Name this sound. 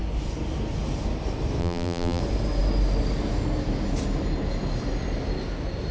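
freight train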